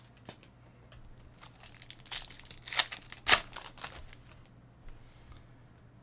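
Foil wrapper of a trading card pack being torn open and crinkled by hand, a run of sharp crackles, loudest about three and three and a half seconds in.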